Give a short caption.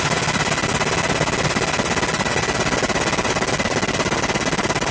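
Loud, steady noise of a helicopter in flight, heard from on board: rotor and turbine noise with a steady high whine.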